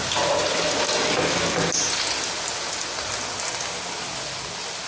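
Batter-coated plantain fritters sizzling steadily in hot coconut oil in a frying pan, with a few light clicks of a metal spatula in the first two seconds.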